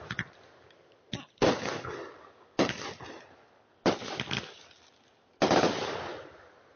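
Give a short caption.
Consumer aerial fireworks launched from the ground and going off.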